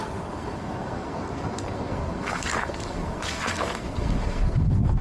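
Shallow river water splashing in several short bursts as a hooked trout thrashes at the landing net, over the steady run of the stream. A low rumble comes in near the end.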